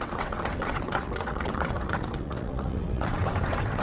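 A crowd applauding, many hands clapping at once in a dense, irregular patter.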